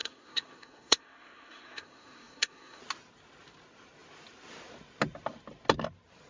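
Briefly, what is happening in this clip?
Scattered sharp clicks and knocks, a few at a time.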